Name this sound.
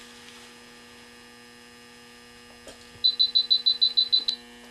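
patient monitor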